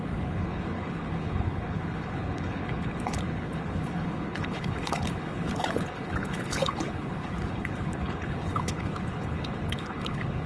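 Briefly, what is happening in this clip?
Water flowing and lapping in a steady wash, with scattered short clicks.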